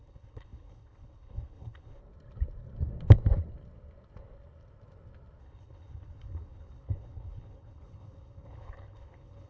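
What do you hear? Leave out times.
Muffled underwater sound picked up by a camera in a waterproof housing during a freedive: low bumps and knocks.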